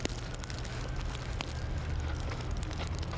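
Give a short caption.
Falling snow pattering on the tent canopy and microphone: a dense, steady crackle of tiny ticks over a low, steady rumble.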